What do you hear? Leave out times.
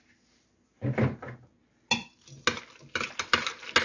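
A metal spoon stirring noodles, peas and tuna in a stainless steel pot, scraping and clinking against the pot's sides. A few scattered knocks come early.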